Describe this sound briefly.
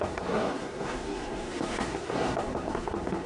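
Oil-paint brush working against a stretched canvas.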